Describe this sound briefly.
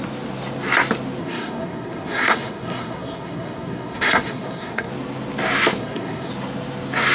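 A chef's knife slicing through raw yellow potatoes, each cut ending in a sharp knock of the blade on the cutting board.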